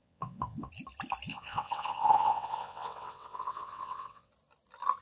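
Rosé wine poured from a bottle into a stemmed glass: a few glugs from the bottle neck, then a steady splashing pour that stops about four seconds in, followed by one short sound near the end.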